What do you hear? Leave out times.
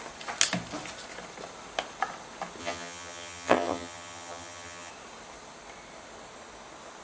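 Plastic screw cap of a car's brake fluid reservoir being unscrewed, lifted off and set down, heard as scattered light clicks and knocks of plastic and gloved fingers.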